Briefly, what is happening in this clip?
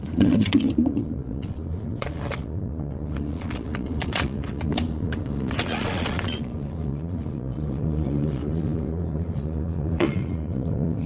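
Steel hand tools and suspension parts on a Club Car golf cart's front spindle clinking, scraping and knocking as parts are worked loose and refitted, with scattered sharp knocks over a steady low background hum.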